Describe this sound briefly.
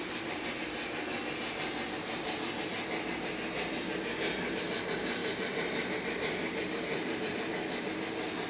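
O-gauge model freight train rolling past on three-rail track: a steady rumble of wheels on the rails, with a constant hum running under it.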